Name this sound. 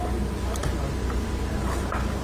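playing cards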